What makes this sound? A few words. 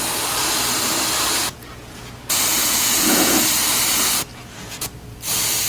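airbrush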